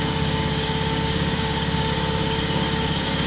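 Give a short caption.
Riding lawn mower engine running.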